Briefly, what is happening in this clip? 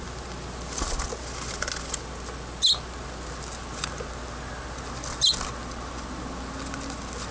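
House finch fledglings shuffling inside a wooden nest box: faint scratching and tapping of feet on the box floor.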